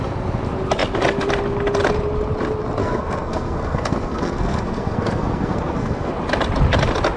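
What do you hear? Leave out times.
Marti rental electric scooter being ridden over paving: the frame and wheels rattle and click over bumps against a low rumble.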